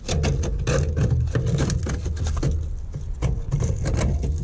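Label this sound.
rusty bolt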